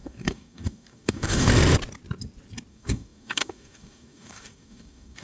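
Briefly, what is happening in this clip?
Coat-making work sounds in a sewing studio, sped up about tenfold: a fast jumble of clicks, scrapes and short rustling bursts from handling and cutting fabric, with a low steady hum through the later part.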